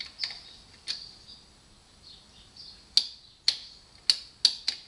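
Click-type torque wrench, set to 16.5 lb-ft, tightening a motorcycle's rear brake caliper bolt. A couple of faint clicks are followed, from about three seconds in, by a run of sharp clicks about every half second as the bolt is brought to the set torque and the wrench clicks.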